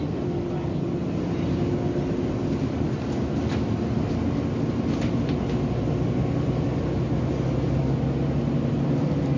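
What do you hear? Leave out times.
Volvo B9TL double-decker bus heard from inside the saloon while under way: its Volvo D9B diesel engine and driveline drone steadily.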